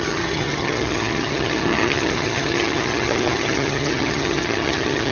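Pressure-water flush of a choked car radiator: a motor runs steadily while water rushes through and drains out of the cooling system.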